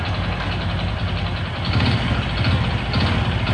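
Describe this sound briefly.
Honda Supra 125 single-cylinder four-stroke engine running, revved up in short bursts several times, with a rattling 'klak klak klak' knock likened to a worn connecting rod and a slight whine.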